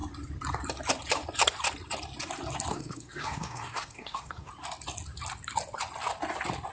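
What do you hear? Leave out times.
Raccoons chewing and crunching dry food, a faint, irregular run of small crunches and clicks.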